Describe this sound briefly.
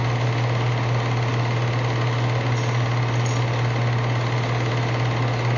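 An 8mm film projector running steadily, a constant mechanical whirr and clatter with a strong low hum.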